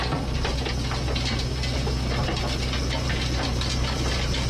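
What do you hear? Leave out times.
New Holland L220 skid steer's diesel engine running steadily under load while its hydraulic rototiller's tines churn through soil, clods and stones, a dense crunching and rattling over the engine.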